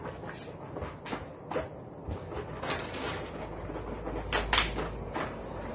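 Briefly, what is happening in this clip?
A person drinking from a plastic shaker bottle and breathing.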